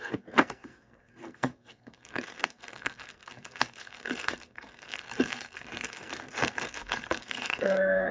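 A perforated cardboard advent-calendar door tearing open with a series of snaps, then a plastic lure packet crinkling as it is pulled out of its compartment.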